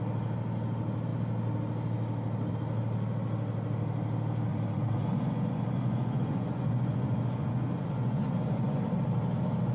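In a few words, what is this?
vehicle engine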